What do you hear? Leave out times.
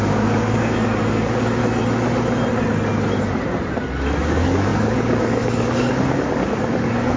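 Caterpillar D7R bulldozer's diesel engine running hard as the dozer pushes through brush. Its pitch sags and climbs back several times, and a faint high whine rises and falls with it.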